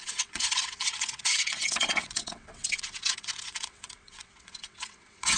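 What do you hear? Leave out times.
Hard plastic pieces of a Crazy Octahedron Plus twisty puzzle clicking and clattering as it is twisted and taken apart by hand, pieces prised off the core and dropped onto a pile of loose pieces.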